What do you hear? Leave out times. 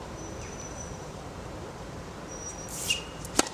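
Tennis rally on a hard court.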